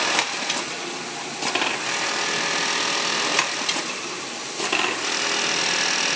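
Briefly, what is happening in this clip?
Collating and sewing machine running in cycles.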